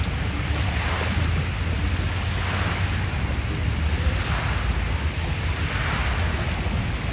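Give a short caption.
Wind buffeting the microphone as a steady low rumble, over lake water splashing and lapping.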